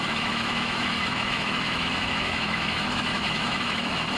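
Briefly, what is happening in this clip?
Onboard sound of a box stock micro sprint car's engine running hard through laps on a dirt oval, loud and continuous, its pitch sagging and climbing again as the driver works the throttle through the turns.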